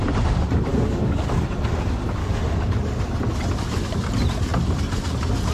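Pedal boat under way: a steady low rumbling noise of its paddle wheel churning the water.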